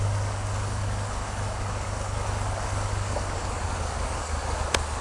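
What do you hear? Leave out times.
Shallow river running over stones, a steady rushing.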